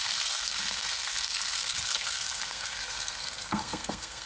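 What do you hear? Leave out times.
Chicken pieces sizzling in hot oil and masala in a pan, being searing-fried while a spatula stirs them, knocking and scraping against the pan now and then.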